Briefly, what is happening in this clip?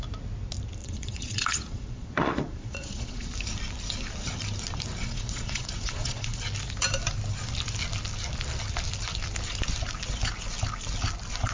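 Wire whisk stirring shiratamako rice flour and water into a batter in a glass bowl: steady swishing with a few sharp clinks of the whisk against the glass.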